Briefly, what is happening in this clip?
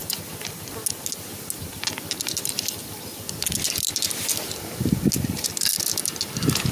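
Glass stones and marbles clicking against each other as they are picked out of dry dirt and gathered in a hand.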